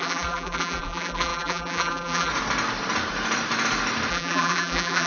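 Mini ATV's 50 cc air-cooled single-cylinder two-stroke engine idling steadily.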